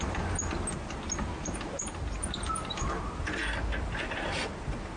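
Light metallic clinks and taps of tools and parts being handled at a small metal lathe, with one sharper click near the end. A faint low hum runs underneath.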